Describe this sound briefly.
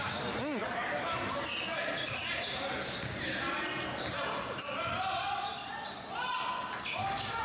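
Basketball being dribbled on a gym's hardwood floor during a game, with indistinct voices of players and spectators echoing in the large hall.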